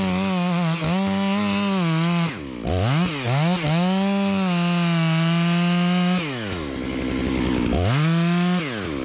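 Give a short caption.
Stihl MS 661 chainsaw, a big two-stroke felling saw, making the felling cut in a grand fir trunk that is hollow and punky inside.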